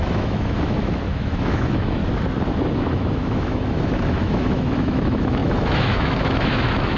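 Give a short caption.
Motorcycle engine running at a steady cruise under heavy wind rush on the microphone, the wind swelling in gusts.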